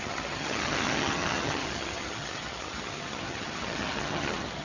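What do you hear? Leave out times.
Small Black Sea waves washing in over shoreline rocks.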